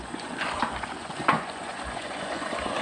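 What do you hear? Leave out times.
Squid and vegetables simmering in sweet-and-sour sauce in a pan, with a spatula scraping and knocking against the pan now and then as the food is stirred.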